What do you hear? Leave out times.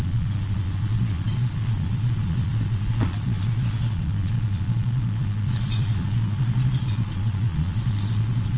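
A steady low machine hum.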